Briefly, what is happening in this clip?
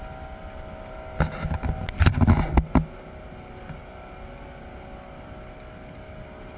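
Motorboat engine running steadily at speed, broken by several loud thumps.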